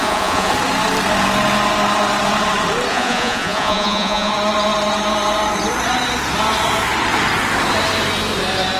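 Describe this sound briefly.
A DFSK mini truck's small engine running and pulling away, its pitch rising and falling as it moves off through the gears.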